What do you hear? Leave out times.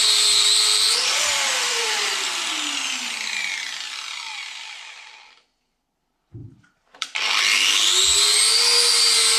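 Angle grinder grinding steel, throwing sparks.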